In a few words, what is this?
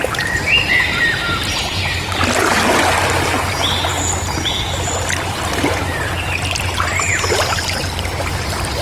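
water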